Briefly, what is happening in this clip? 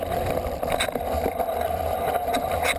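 Knobby-tyred off-road bike riding a rough, stony dirt trail: a steady drone with frequent knocks and rattles from the bumpy ground.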